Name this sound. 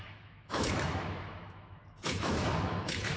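rifle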